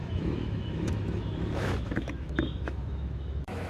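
Street traffic: motor vehicle engines running steadily nearby, with a few clicks and a brief whoosh of a passing vehicle about two seconds in. The sound cuts off suddenly near the end.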